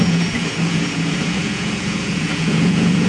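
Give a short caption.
High-speed crossed-gantry 3D printer printing: a steady rush of the cooling fans over a low hum from the stepper motors that swells and shifts in pitch as the print head changes direction.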